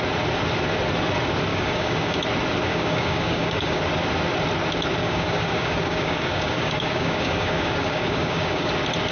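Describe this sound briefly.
Scattered sharp clicks, some in quick pairs, from operating a computer, over a faint steady hum.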